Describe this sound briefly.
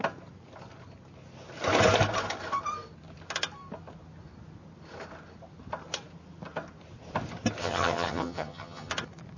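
The JAP engine of a 1928 Norton motorcycle running at idle, a steady low beat with fast, light mechanical clatter.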